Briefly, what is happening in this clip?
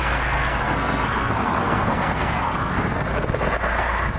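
Steady road and engine noise of a van driving at highway speed, heard from inside the cab.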